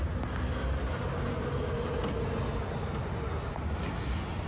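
Kobelco ED150 excavator's diesel engine running steadily, with a sharp click a little before the end.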